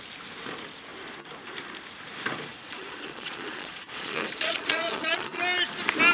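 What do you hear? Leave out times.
Wind buffeting the microphone over a steady outdoor hiss.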